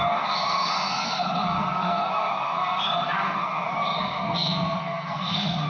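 Small birds chirping, with a few short high notes and quick upward-sweeping calls over a steady hum of background noise.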